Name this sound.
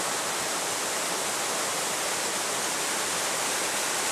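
rapids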